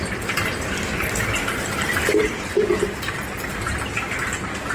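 Water trickling and dripping through fresh chenna in a cloth-lined strainer as it is rinsed with plain water to wash out the vinegar. Two sharp knocks come about half a second apart a little before the middle.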